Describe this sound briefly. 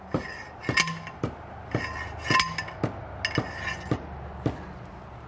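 Hand post driver pounding a steel T-post into the ground.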